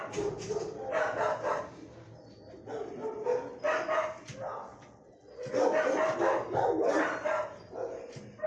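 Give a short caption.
Dogs barking repeatedly in bouts of quick barks, with short pauses between bouts.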